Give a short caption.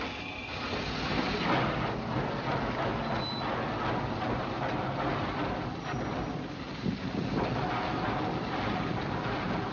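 Steam locomotive under steam, pulling hard on a taut cable: a dense clatter and rumble.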